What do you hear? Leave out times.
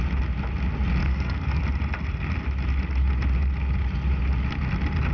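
Mini Cup race car's 600cc engine running hard and steady at racing speed, heard close up from the car's hood, with a heavy deep rumble underneath.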